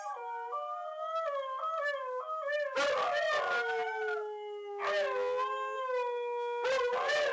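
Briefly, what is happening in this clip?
Siberian husky howling.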